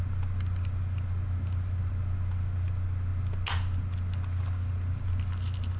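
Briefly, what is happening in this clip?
Fujifilm X-T30's top-plate dials and the 23mm f1.4's aperture ring being turned by hand: scattered sharp detent clicks, some in quick runs of two or three. A steady low hum lies under them throughout.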